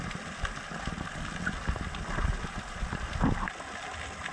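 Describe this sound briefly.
Underwater ambience heard through a camera housing.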